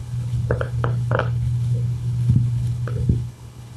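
A steady low hum with scattered faint clicks and knocks over it; it goes quieter near the end.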